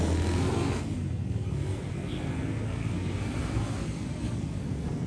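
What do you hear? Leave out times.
Motorcycle engines revving as riders accelerate away from a race start one after another.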